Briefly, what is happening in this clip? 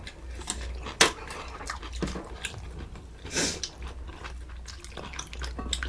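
Eating sounds at a meal table: spoons and chopsticks clicking and knocking against bowls, with chewing, over a steady low hum.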